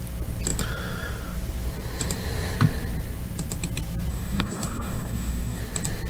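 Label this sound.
computer mouse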